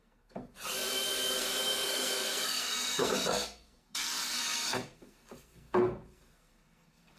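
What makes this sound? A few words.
cordless drill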